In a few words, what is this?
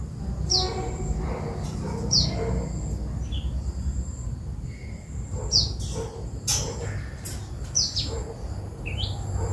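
bird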